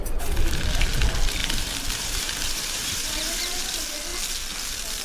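Hot oil sizzling in a smoking iron kadai on a wood-fired clay stove. It breaks out suddenly about half a second in as something is poured into the pan and then keeps up as a steady hiss.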